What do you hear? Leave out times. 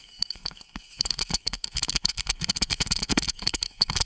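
Mountain bike descending a rough gravel and dirt trail at speed: a dense, constant rattling and knocking of the bike over the stones.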